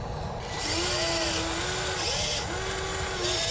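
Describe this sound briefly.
Scale RC model of a Volvo EC160E hydraulic excavator: its electric hydraulic pump whines up and back down in about a dozen short spurts as the boom and bucket are worked, over a steady low rumble.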